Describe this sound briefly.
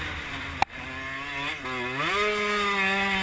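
Motocross bike engine heard on board, revving hard and falling off again over and over as the rider accelerates and shuts off around the track.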